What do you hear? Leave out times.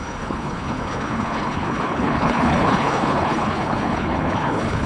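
Street traffic ambience.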